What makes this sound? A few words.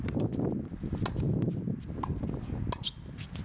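tennis racket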